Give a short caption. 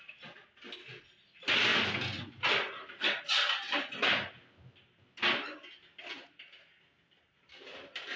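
An old CRT television's plastic and metal internals being pried and broken apart with a screwdriver.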